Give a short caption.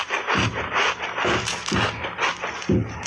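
Close-miked chewing of a crunchy frozen foam-ice block coated in milk powder.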